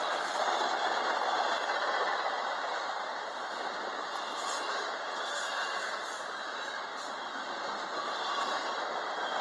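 Intermodal freight train's double-stack well cars and trailer flatcars rolling past: a steady, loud noise of steel wheels on rail, with a few sharp clicks scattered through it.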